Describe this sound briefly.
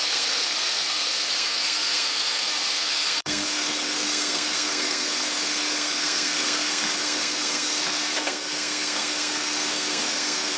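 Flexible-shaft rotary carving tool running with a fine needle burr grinding jade: a loud, steady whirring hiss.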